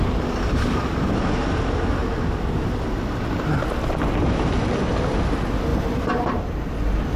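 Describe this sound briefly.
Steady road traffic noise of passing cars and buses, heard from a moving bicycle beside the road.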